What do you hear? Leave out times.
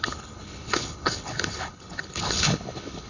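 A pug rolling and rubbing its face and body through dry grass, rustling it in bouts, with a few short sharp clicks.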